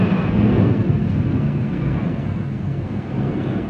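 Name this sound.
rumble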